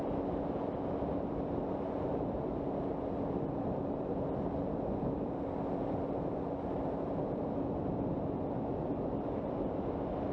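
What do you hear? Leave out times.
Electric RC plane in level cruise, heard from on board: its Turnigy 3542 brushless motor and 10x7 propeller give a steady drone with one held tone, under a rush of wind over the microphone.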